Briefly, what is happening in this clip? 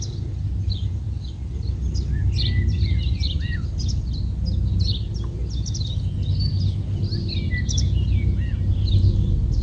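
Distant formation of military helicopters, UH-60 Black Hawks, their low rotor drone pulsing steadily and getting louder as they approach. Small birds chirp throughout.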